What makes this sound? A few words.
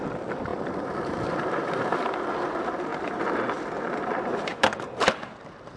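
skateboard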